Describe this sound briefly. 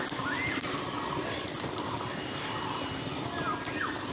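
Cooking fire under charring eggplants giving scattered sharp crackles, with a few faint short bird chirps in the background.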